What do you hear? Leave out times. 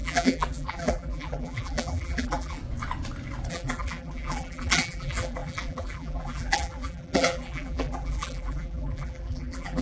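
A Jindo dog chewing a dried chicken foot treat, with irregular crisp crunches as he bites down.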